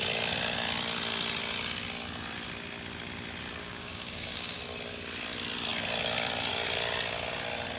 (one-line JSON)
{"title": "Durweston, Dorset, UK - Tree Felling", "date": "2012-06-26 18:35:00", "description": "Chainsaw felling a large tree into water.", "latitude": "50.88", "longitude": "-2.20", "altitude": "39", "timezone": "Europe/London"}